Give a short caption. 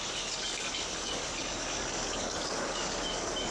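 Tropical forest ambience of insects droning at a high, steady pitch.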